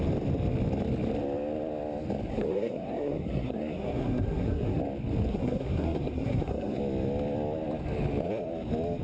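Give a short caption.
Dirt bike engine heard from on the bike, revving up and down over and over as the rider opens and closes the throttle and shifts through the gears around the track.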